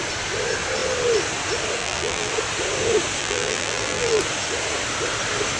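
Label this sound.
bird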